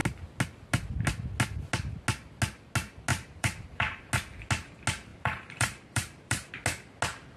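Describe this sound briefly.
Hand hammering at the joint where a horizontal wooden pole crosses an upright post.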